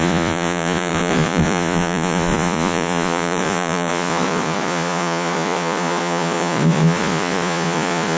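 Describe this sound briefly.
Steady rush of a mountain beck tumbling over rocks at the head of Cautley Spout waterfall.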